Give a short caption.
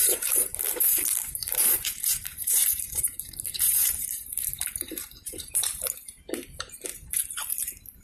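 Close-miked mouth sounds of eating spicy instant noodles and shrimp: irregular wet chewing and smacking.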